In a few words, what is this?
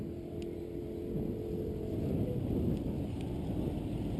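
bicycle riding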